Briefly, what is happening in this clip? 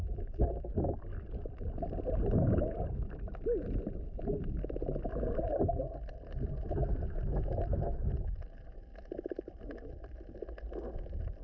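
Muffled underwater water noise heard through a camera underwater: low rumbling and gurgling churn.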